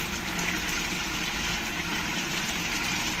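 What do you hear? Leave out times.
Pot of vegetable pulao simmering on the stove, the water among the basmati rice bubbling in a steady, even patter as it cooks down.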